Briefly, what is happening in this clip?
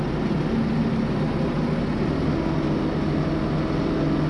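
Kubota M6060 tractor's diesel engine running steadily under load as it pulls a rear grader blade through dirt. A few sharp clicks and knocks are heard along the way.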